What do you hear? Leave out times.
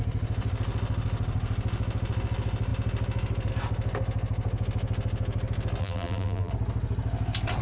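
Kawasaki Prairie 300 ATV's single-cylinder four-stroke engine idling steadily. Now and then there are sharp metallic clicks and knocks from the plow's frame and mount being handled.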